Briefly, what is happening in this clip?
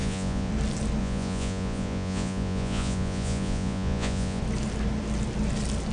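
A fork mashing and stirring shredded chicken and refried beans in a plastic bowl, making wet squishing sounds with irregular light clicks and scrapes against the bowl, over a steady low hum.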